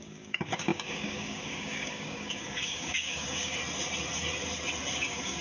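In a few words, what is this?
wok frying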